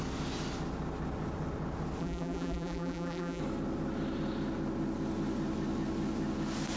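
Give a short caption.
Renault T460 tractor unit's six-cylinder diesel engine idling steadily in neutral, heard from inside the cab.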